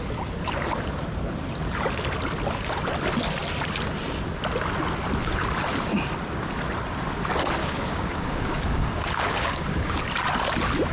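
River water running and gurgling, with wind buffeting the microphone as a steady low rumble.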